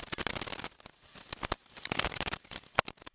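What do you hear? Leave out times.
Metal bench plane shaving rough pallet-wood boards by hand: quick repeated strokes, each a scraping hiss of the blade cutting, in runs broken by a few short pauses.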